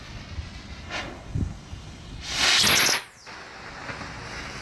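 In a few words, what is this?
firework rocket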